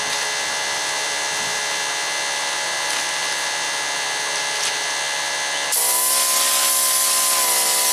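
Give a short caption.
Pressure washer with a wet sandblasting nozzle blasting grit and water into a rusty drum: a loud, steady spray hiss over the machine's steady hum.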